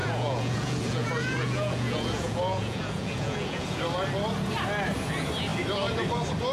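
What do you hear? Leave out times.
Street noise on a busy city sidewalk: overlapping voices talking over passing traffic.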